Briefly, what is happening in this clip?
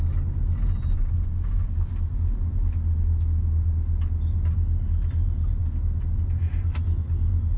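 Toyota Innova Venturer 2.0, a 2.0-litre four-cylinder petrol MPV, on the move: a steady low rumble of engine and road noise.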